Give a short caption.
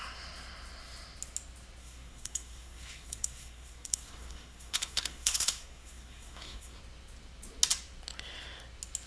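Computer keyboard typing and mouse clicks: irregular sharp clicks, in small clusters, with short gaps between them.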